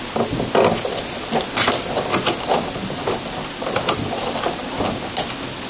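Scattered small clicks and light taps from hands working at a laptop's plastic screen bezel while fitting its screws; the sharpest clicks come about two seconds in and near the end.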